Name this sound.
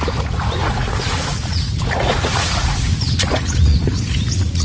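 water splashing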